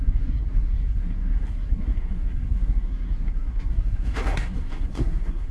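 Parts of a Dyson CR01 washing machine being handled during dismantling: a steady low rumble, with a short rattling clatter of metal and plastic about four and a half seconds in and a smaller one just after.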